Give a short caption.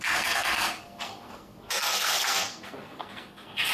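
Zeos NMB keyboard with clicky black Space Invader switches typed on fast.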